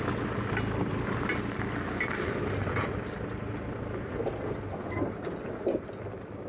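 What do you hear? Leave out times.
Four-wheel-drive ute driving slowly past and down over a gravel hill crest: a low engine hum with tyres crunching on loose gravel and small stones clicking under them.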